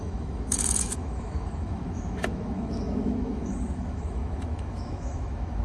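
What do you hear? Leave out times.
Nikon Z9 shutter sound in short bursts of continuous shooting.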